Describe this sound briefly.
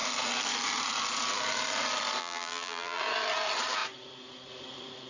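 Jointer (surface planer) cutterhead on a combination woodworking machine planing a wooden board, a loud, steady cutting noise.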